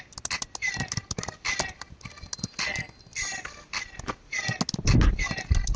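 Irregular clicks, taps and rustling from hands moving right by the microphone, with a heavier bump about five seconds in.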